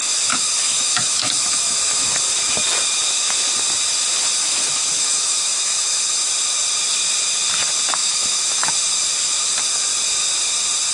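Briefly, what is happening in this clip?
A steady high hiss with an even whine running through it, broken by short clusters of clicks.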